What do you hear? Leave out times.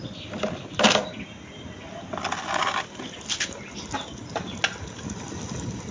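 Metal ladle stirring arvi and potatoes in an aluminium cooking pot, scraping and knocking against the pot in repeated bursts.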